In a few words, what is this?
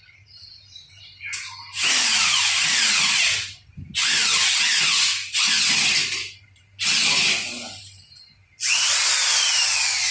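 power drill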